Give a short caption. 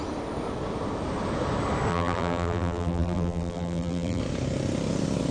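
A truck passing close by on the road.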